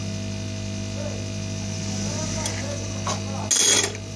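Steady electrical hum with faint voices in the background. Near the end comes a short, loud metallic clatter of the soldering iron and tweezers being set down.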